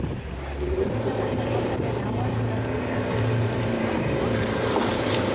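Small boat's engine running steadily, its hum getting louder about a second in, over the rumble of wind and water.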